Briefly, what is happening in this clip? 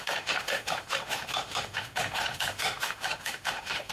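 Eggs being beaten with wooden chopsticks in a glass bowl.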